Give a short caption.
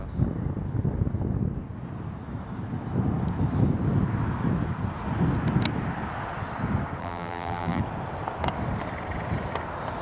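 Twin electric motors and propellers of a FlightLineRC F7F-3 Tigercat radio-controlled model running at about two-thirds to three-quarters throttle on a straight, level pass.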